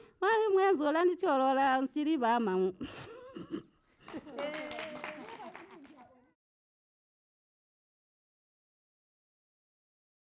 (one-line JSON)
{"title": "Tusimpe Pastoral Centre, Binga, Zimbabwe - Regina's lullaby for a girl...", "date": "2016-07-06 11:30:00", "description": "...during the second day of our workshop, we talked at length about the culture among the Batonga and how it is passed on traditionally especially among women and children… Regina, community based facilitator for Kariyangwe sung a beautiful lullaby for us as an example… we encourage her to sing again and record herself...", "latitude": "-17.63", "longitude": "27.33", "altitude": "605", "timezone": "GMT+1"}